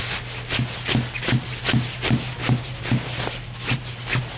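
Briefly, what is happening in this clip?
White drapery fabric rustling as it is bunched and pushed along a wire threaded through its gathered top pocket, in a quick irregular run of rubbing strokes. A steady low hum lies underneath.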